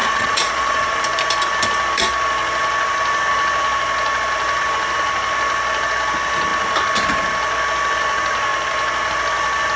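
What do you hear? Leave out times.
Electric mixer running steadily, beating a batch of chocolate icing, with a constant motor whine. A few sharp clicks.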